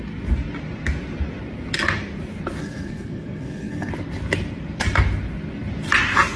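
Scattered light taps and knocks of a kitchen knife and vegetables being handled on a cutting board, ending with a sharper knock of the knife chopping into a cucumber about six seconds in.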